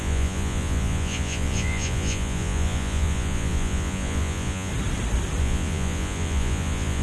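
Wind buffeting the microphone: a steady, low rumbling noise. About a second in, five faint high pips come in quick succession.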